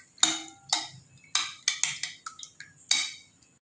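Steel spoon beating raw eggs in a bowl, knocking against the bowl's side in about seven irregular clinks.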